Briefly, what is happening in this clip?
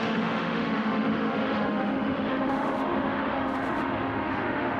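Formation of a P-51 Mustang, T-28 Trojan, Aero Commander and F-86 Sabre flying past overhead: a loud, steady drone of aircraft engines and propellers.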